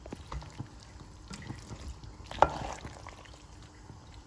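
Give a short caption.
A spatula stirring a thick vegetable stew in a granite-coated pot: wet squelching of the vegetables and sauce, with a few sharp clicks of the spatula against the pot.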